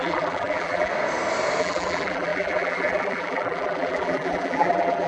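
Radio-controlled model trucks running: a steady mechanical rumble, with a brief tone about five seconds in.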